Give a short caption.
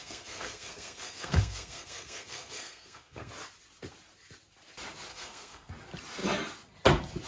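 Hands pressing and rubbing rounds of bread dough on a floured wooden board: a steady, quickly repeating rubbing.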